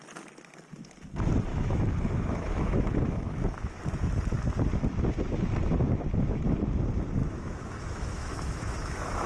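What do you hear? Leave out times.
Wind buffeting the microphone of a handlebar-mounted camera on an electric two-wheeler riding a gravel trail, mixed with tyre rumble.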